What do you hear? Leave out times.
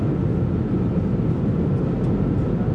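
Airbus A320-232 cabin in flight: a steady deep rush of airflow and IAE V2500 engine noise.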